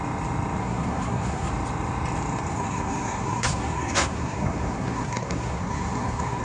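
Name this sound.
room tone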